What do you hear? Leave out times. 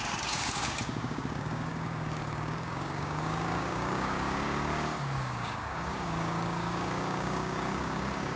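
Motorcycle engine accelerating.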